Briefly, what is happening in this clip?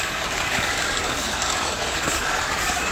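A battery-powered remote-control toy tractor drives across a concrete floor, its small electric motor and plastic gears making a steady mechanical noise with a few faint ticks.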